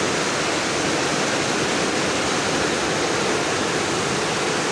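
Muddy floodwater rushing down a lane in a steady, unbroken rush of churning water. The flood is rising.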